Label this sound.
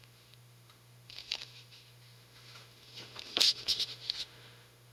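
handling noise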